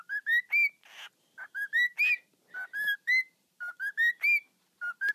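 Cockatiel whistling a short tune of four or five clear notes that step upward in pitch, repeating the phrase about five times at roughly one-second intervals.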